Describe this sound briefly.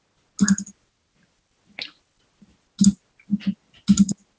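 Computer clicking.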